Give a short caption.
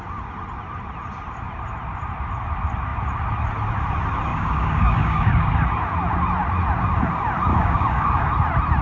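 Fire engine siren: a few quick rising chirps.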